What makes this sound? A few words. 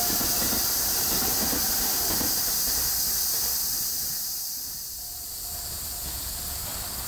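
freight train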